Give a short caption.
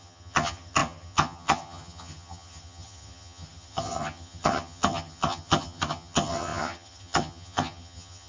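Chopped onions softening in butter in a nonstick frying pan: a steady sizzle under the scrape of a metal spoon stirring them.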